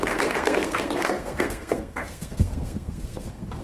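Audience applauding, a dense patter of claps that thins out and stops about halfway through. After it come a few low thumps and knocks.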